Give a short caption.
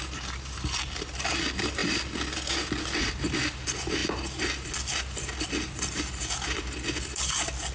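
Close-up biting and chewing of crunchy white chunks of frost ice: irregular crisp crunches and crackles, one after another.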